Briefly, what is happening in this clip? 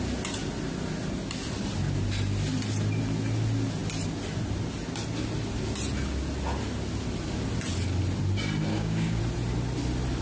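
A spatula stirring a thick, creamy sauce in a pan, with irregular soft clicks and scrapes as it drags through the sauce and touches the pan, over a steady low rumble.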